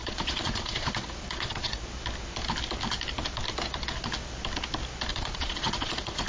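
Typing on a computer keyboard: rapid runs of key clicks as a sentence is typed, with a couple of brief pauses.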